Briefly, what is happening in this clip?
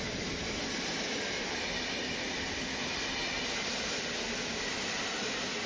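Newag Griffin EU160 electric locomotive passing while accelerating.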